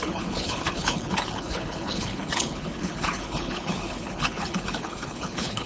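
Can packaging-line conveyor running: a steady motor hum with irregular clicks and clatter as the modular plastic belt carries open metal cans along the guide rails.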